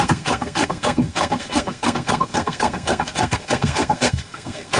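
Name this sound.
scissors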